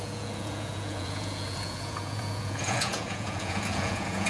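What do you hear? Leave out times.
Hitachi EX200 excavator's diesel engine running steadily under load, with a thin high whine that slowly rises and falls, while rocks clatter and knock into the steel bed of a dump truck in scattered bursts.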